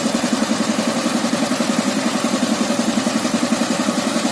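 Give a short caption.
Single-cylinder diesel engine of a two-wheel power tiller running steadily at an even, unchanging speed.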